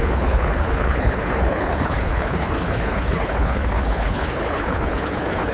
Südostviertel, Essen, Deutschland - essen, pedestrian bridge across highway A40
In the morning time on a pedestrian bridge that leads acros the highway A40.
The sound of traffic.
Morgens auf einer Fussgängerbrücke die hier die Autobahn A 40 kreuzt. Der Klang des Verkehrs.
Projekt - Stadtklang//: Hörorte - topographic field recordings and social ambiences
9 April 2014, ~07:00